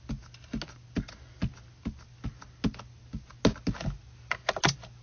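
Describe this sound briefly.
A plastic-cased pigment ink pad tapped again and again onto a photopolymer stamp mounted on an acrylic block, inking it.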